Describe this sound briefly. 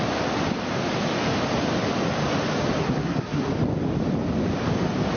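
Storm-surge waves breaking over a sea wall and sweeping across a flooded promenade: a continuous, loud rush of surf and churning foam, with wind buffeting the microphone.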